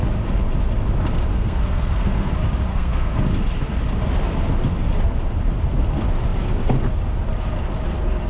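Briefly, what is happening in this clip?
Safari vehicle driving: a steady engine and road rumble, with wind buffeting the microphone.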